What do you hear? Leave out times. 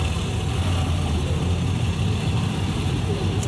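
Police escort motorcycles' engines running at low speed, a loud steady low rumble.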